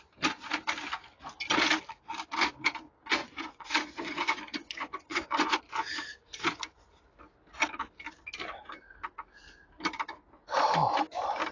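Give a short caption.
Metal hand truck rattling and clattering under a heavy wooden carving as it is wheeled along, an irregular run of knocks and jangles with short pauses.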